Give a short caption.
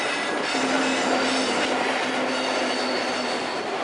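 Freight trains passing close by. Wheels clatter over the rail joints.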